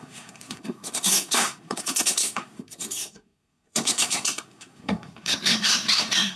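Cordless impact driver with a nut-driver socket driving washer-head screws through a solar panel's corners into a wooden workbench, in three bursts of rapid hammering rattle. A sharp knock comes at the start and a dull thump near the end.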